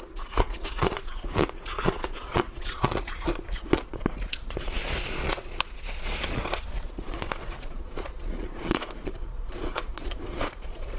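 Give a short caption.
Block of refrozen shaved ice being bitten and chewed: a dense, continuous run of crisp crunches and crackles, picked up close to the mouth by clip-on microphones.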